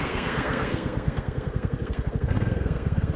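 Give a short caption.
Royal Enfield Classic 350's air-cooled single-cylinder engine running at low revs as the motorcycle slows, with an even, rhythmic thump.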